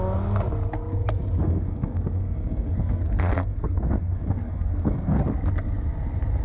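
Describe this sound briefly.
Wind rushing over a bicycle-mounted camera's microphone on a fast road descent, with a steady low rumble from the tyres on the asphalt.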